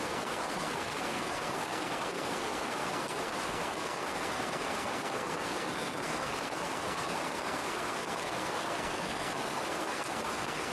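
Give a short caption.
Rain falling steadily, an even wash of many drops with no thunder.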